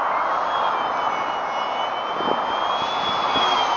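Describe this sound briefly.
Radio-controlled Edge aerobatic model plane in flight, its motor and propeller giving a thin high whine that rises and falls slightly in pitch over a steady hiss.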